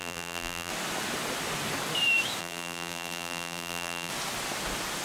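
Steady rushing of the Tiger Falls waterfall. A brief high chirp sounds about one and a half seconds in.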